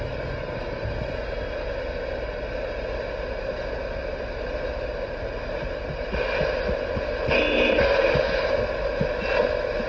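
CB radio receiver hissing with static between transmissions, opening with a click; the hiss gets a little louder about six seconds in.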